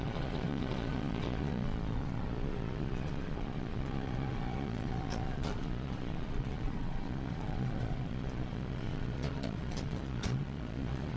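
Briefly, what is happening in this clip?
Tractor diesel engine running steadily at working speed, powering a snowblower.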